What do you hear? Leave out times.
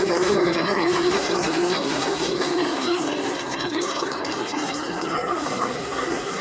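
Nespresso Citiz capsule machine's pump humming steadily as it brews a double shot of espresso, with its milk frother running at the same time.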